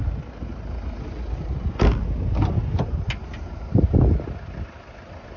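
Car door being handled as a rear door is opened: a sharp latch click about two seconds in, a few lighter clicks after it, then a dull thump around four seconds.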